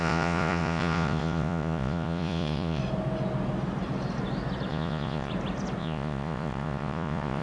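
TEP60 diesel locomotive running light, its engine humming at a steady low pitch that fades slowly as it moves away. Some faint high clicks come and go midway.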